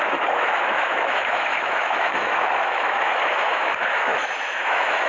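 Sea water surging and washing over the shore rocks, a steady rush. A single sharp click about three and a half seconds in.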